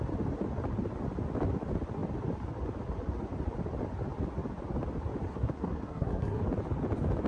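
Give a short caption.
A 52-inch Casablanca California Zephyr ceiling fan running with four blades, its moving air blowing across the microphone as a loud, steady wind noise.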